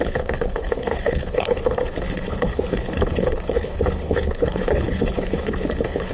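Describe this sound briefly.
Underwater noise through an underwater camera's housing.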